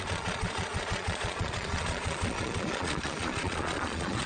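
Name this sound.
lawn mower engine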